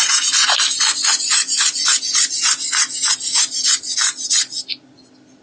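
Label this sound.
scraping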